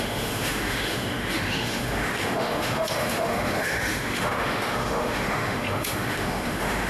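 Mouth sounds of eating mutton biryani by hand: chewing and lip smacks, with fingers mixing rice on a plate, heard as scattered soft clicks and smacks over a steady low hum.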